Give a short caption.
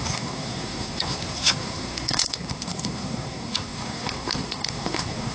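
Small plastic LEGO pieces clicking and clattering as they are picked up, set down and pressed together on a tabletop, in irregular short taps.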